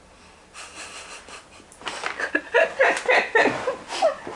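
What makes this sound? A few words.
laughter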